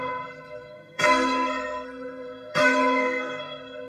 Soundscapes > Other
St Peters Church, Kinver - Distant Tolling Bell
Bells tolling in a village church, England, UK.
church, england